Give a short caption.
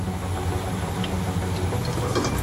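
Steady low hum of a kitchen gas stove burner heating a wok, with a few short sharp clicks and knocks from the plastic cooking-oil bottle being handled and set down.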